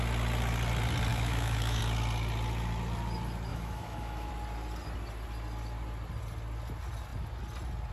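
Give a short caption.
Kubota MU4501 tractor's four-cylinder diesel engine running steadily under load while working a field.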